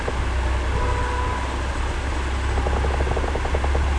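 Steady low hum under an even hiss: background room noise picked up by the microphone, with a brief run of faint rapid ticks about three seconds in.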